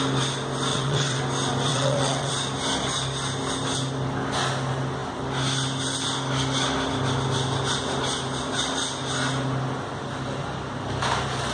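Spatula scraping freshly applied textured wall paint off a wall in many short repeated strokes, stripping away the excess texture coat. A steady low hum runs underneath.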